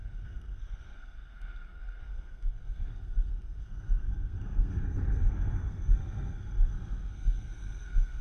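Helicopter flying low as it comes in to land: a steady whine from the engine and rotors over a low, gusty rumble that grows stronger about halfway through.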